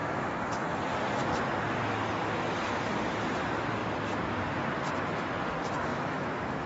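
Steady city street traffic noise: a continuous hum of passing cars.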